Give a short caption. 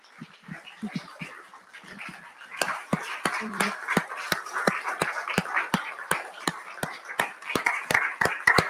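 An audience clapping and talking among themselves.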